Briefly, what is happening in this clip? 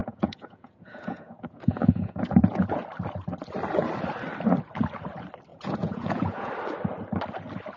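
Water splashing and slapping unevenly against a kayak's plastic hull, with scattered knocks and some wind on the microphone.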